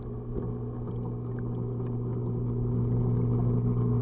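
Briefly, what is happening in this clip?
Steady low hum of aquarium pump equipment heard under water.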